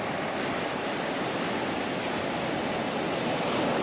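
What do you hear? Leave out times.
Ocean surf breaking and washing up a sandy beach.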